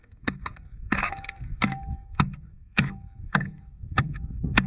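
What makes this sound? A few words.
pickaxe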